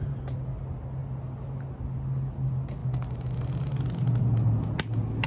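A steady low hum, with a few faint sharp metallic clicks from a torque wrench and socket being handled on the handlebar clamp bolts; the two clearest come close together about four and a half seconds in.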